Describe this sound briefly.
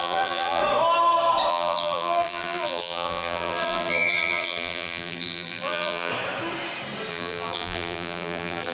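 A basketball bouncing on a hardwood gym floor, with players' shouts and calls echoing around the hall.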